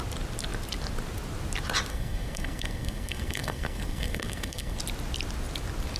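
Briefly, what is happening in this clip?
Shiba Inu puppy chewing a crispy chew treat: irregular short crunches and clicks.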